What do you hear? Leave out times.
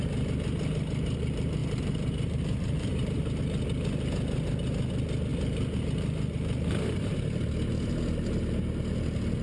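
Zlin Z-126's Walter Minor four-cylinder piston engine and propeller running at low taxi power, heard from inside the cockpit.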